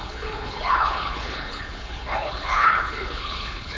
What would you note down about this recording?
In Elementary School, Cleaning time ㄝ